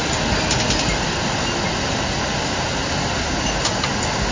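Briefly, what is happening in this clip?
Waterfall and rapids rushing: a steady, even noise of white water pouring over rock, heavy in the low end.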